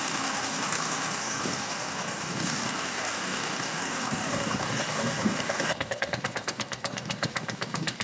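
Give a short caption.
Vintage farm tractor engines running as a line of old tractors drives past one after another.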